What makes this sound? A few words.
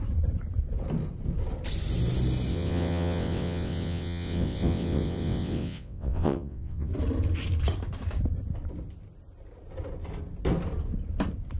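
cordless drill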